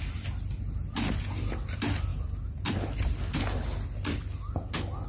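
A blade hacking through thick swamp grass and undergrowth: about six sharp swishing chops, roughly one every three-quarters of a second, as the brush is cleared.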